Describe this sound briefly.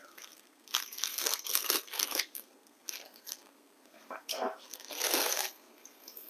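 Plastic packaging crinkling in short, quiet bursts while telephone cords are handled and laid down.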